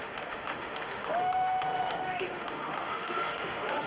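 A few people clapping steadily, about three claps a second, in a large, echoing arena. A voice calls out about a second in, holding one note for about a second.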